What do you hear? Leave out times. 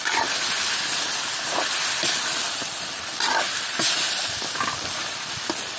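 Raw chicken pieces going into hot masala in an iron kadai.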